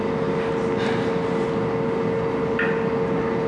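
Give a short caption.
Steady background hum.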